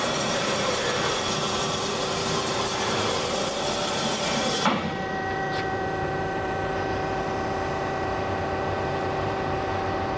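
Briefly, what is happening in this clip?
Hyd-Mech S23-A automatic horizontal bandsaw running under power: a steady machine hum with several whining tones.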